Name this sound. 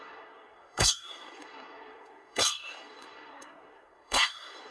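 revolver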